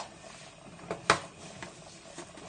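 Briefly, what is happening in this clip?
Kitchen clatter while salt is added to a pan.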